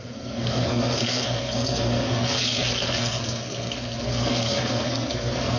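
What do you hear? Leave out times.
Ripe plantain slices sizzling in shallow hot oil in a frying pan: a steady hiss flecked with small crackles that swells and eases off in waves.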